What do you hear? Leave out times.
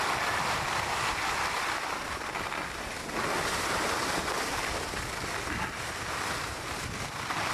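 Skis hissing and scraping over packed snow on a fast downhill run, mixed with wind rushing on the microphone.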